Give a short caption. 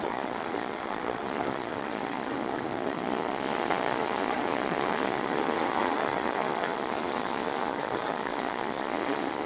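Outboard-powered boat running through choppy inlet water, its engine noise mixed with waves, spray and wind.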